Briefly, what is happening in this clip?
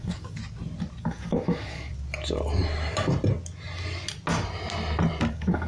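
Small clicks, taps and handling noises from work at a wooden workbench: an adhesive bottle's cap being screwed on and a fishing lure being clipped into a metal clamp.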